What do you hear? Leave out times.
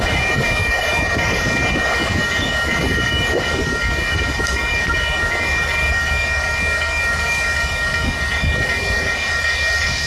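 Freight train's railcars, mostly covered grain hoppers, rolling along the track: a steady low rumble of wheels on rail that fades slightly as the train moves away. A few thin, steady high tones run above the rumble.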